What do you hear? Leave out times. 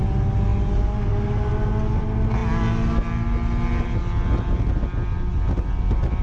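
Mazda MX-5 Miata's 2.0-litre four-cylinder engine at speed on track, its note climbing several times as it accelerates. Heavy wind rumble on the microphone in the open cockpit runs under it.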